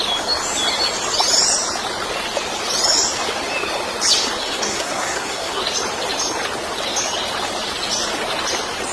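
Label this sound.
stream and bird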